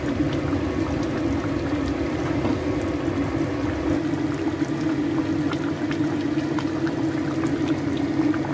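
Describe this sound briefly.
Thick curry sauce with pork trotters simmering in a pan, bubbling with many small pops over a steady low hum.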